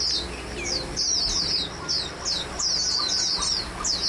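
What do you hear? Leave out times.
White-eyes (pleci) chirping.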